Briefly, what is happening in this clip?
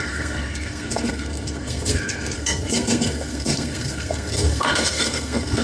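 A wooden spatula stirring thick masala in a metal cooking pot, with scattered knocks and scrapes against the pot.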